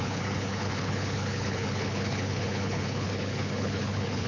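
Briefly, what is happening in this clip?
Passenger speedboat's engine running steadily at speed, with the rush of water churned up in its wake.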